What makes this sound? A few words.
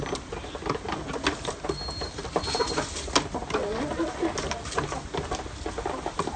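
chicken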